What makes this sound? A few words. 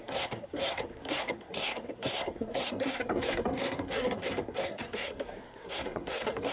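ratchet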